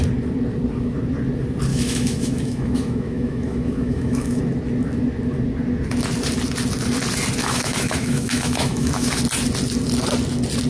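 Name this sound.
packaging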